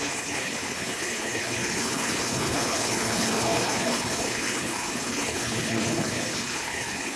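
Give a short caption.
Hoover vacuum cleaner running steadily, a continuous motor hum and airflow noise.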